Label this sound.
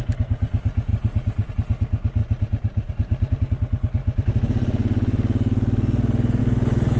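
ATV engine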